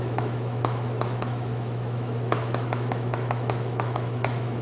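Chalk on a chalkboard during handwriting: sharp clicks and taps at an irregular pace as each stroke is laid down, over a steady low hum.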